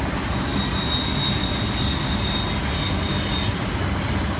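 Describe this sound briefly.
Intermodal freight train's container well cars rolling past steadily, a continuous rumble and rush of wheels on rail.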